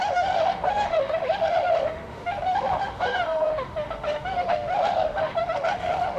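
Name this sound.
swan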